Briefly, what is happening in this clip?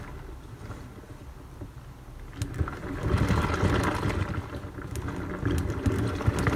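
Homemade toy washing machine rinsing: a small motor turning the drum with a steady hum while water and wet clothes slosh inside.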